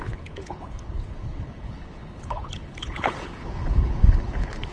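Shallow river water sloshing and gurgling around a hand dipped into it, with low wind rumble on the microphone growing toward the end.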